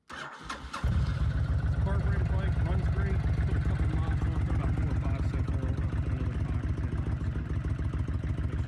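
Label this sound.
motorcycle engine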